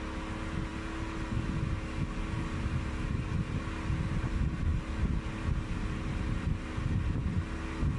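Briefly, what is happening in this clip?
Outboard motor of a small open fibreglass fishing boat running at a steady cruising speed, with a steady engine hum and wind buffeting the microphone.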